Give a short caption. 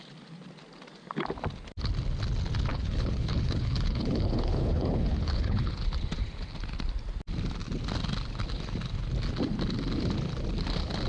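Inline skate wheels rolling over paving, with wind buffeting the camera's microphone.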